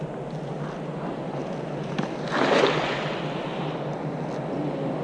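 Steady wind noise on the microphone, with one short, louder rush of noise about two and a half seconds in.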